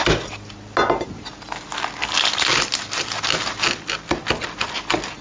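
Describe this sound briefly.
Knife cutting through crispy fried stuffed flatbread, the thin blistered crust crunching and crackling in several irregular bouts.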